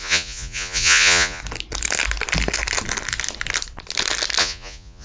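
Packaging crinkling and crackling as a small camera accessory is unwrapped by hand, a busy run of crackles with brief pauses.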